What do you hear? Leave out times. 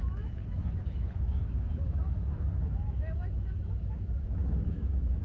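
Jeep Wranglers driving slowly past at close range with a steady low rumble, under the chatter of people at the curb.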